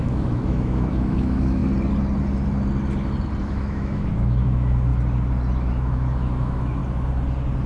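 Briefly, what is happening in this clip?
Motor vehicle engine running close by.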